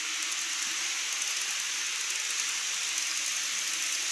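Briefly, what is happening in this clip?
TOMIX N-gauge model train running on its track: a steady, high hissing running noise.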